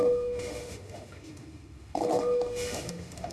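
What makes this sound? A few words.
water splashing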